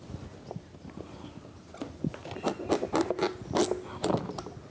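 A knife cutting and scraping into halves of ash gourd. A quick run of crisp cuts and scrapes starts about two seconds in.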